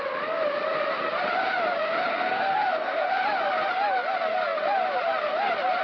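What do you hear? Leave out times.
A drone's motors and propellers whining, picked up by its onboard camera.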